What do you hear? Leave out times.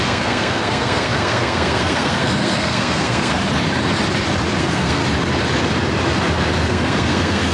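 Long freight train of tank cars rolling past close by, steel wheels clicking over rail joints with a thin high wheel squeal.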